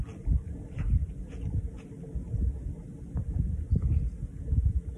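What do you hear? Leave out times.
Chewing close to the microphone while eating a small pepper pod: soft, irregular low thumps with small wet mouth clicks.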